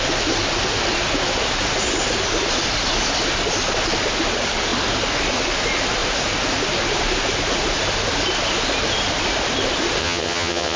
Stream and birds in the forest. Recorded with Sounddevices MixPre3 II and LOM Uši Pro
20 June, 08:35